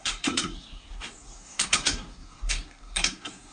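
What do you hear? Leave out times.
Hand ratchet clicking in quick, uneven runs as cylinder head bolts are run down, with scattered metallic knocks of the tool against the engine.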